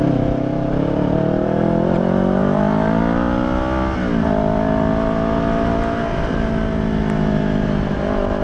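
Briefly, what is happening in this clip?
Kawasaki Ninja 400's parallel-twin engine through a Yoshimura R11 full exhaust system, heard from inside the rider's helmet. The revs climb and drop several times with each gear change, hold steady for a while.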